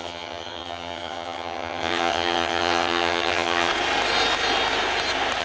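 Large football crowd cheering, growing louder about one and a half seconds in: the reception for the teams coming out onto the pitch.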